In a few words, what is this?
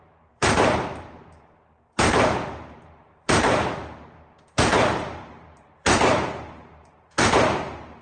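gunshot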